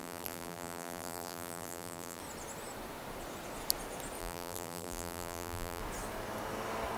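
A small bird singing quick runs of high, thin chirps, in two bouts, over a faint steady outdoor hum.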